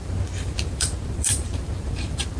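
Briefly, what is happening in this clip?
Steel scissors snipping slits along a plastic drinking straw: a string of short, sharp snips at uneven intervals.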